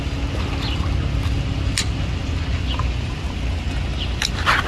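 Steady low rumble with a faint hum, broken by one sharp click about two seconds in and a quick run of clicks near the end, while a baitcasting reel is worked against a hooked fish.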